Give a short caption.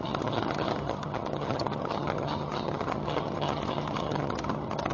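Steady rain falling, a dense patter of drops.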